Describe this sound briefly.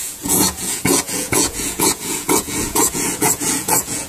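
Large tailor's shears cutting through folded trouser fabric.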